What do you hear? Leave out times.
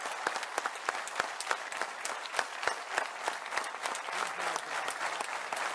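A large indoor audience applauding steadily.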